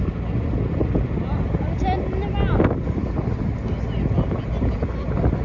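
Wind buffeting the microphone on a boat at sea, a steady rumble, with brief indistinct voices in the background about one and a half to two and a half seconds in.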